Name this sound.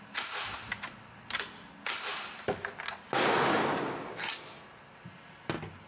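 gunshots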